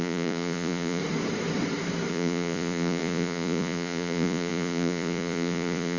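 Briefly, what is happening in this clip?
Rotary packaging machine running, its turret carrying lidded containers round: a steady, even mechanical noise with a faint high-pitched whine.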